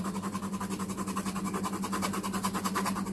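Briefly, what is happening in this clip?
Pencil shading on drawing paper.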